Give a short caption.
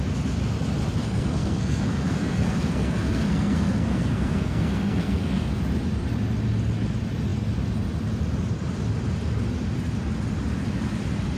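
Hopper cars of a manifest freight train rolling past: a loud, steady rumble of steel wheels on the rails.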